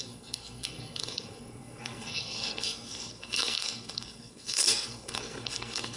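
Thin foam packing sheet rustling and crinkling as hands peel it off a silicone phone case. It comes in faint, short bursts, the loudest about four and a half seconds in.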